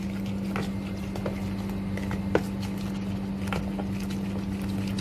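Metal spoon stirring a wet batter in a bowl: a sloshing liquid sound with a few sharp clicks of the spoon against the bowl, the loudest about two and a half seconds in. A steady low hum runs underneath.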